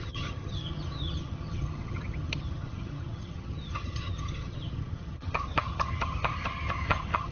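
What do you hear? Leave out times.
Cleaver chopping on a round wooden chopping board.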